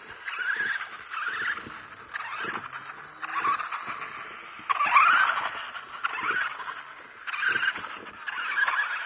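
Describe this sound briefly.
Toy-grade RC buggy's small electric motor and gearbox whining, the pitch rising and falling again and again as the throttle is worked. Short knocks and clatters come from the wheels and chassis bumping over broken concrete slabs.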